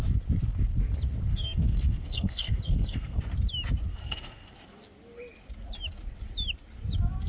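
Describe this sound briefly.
Chickens with chicks peeping.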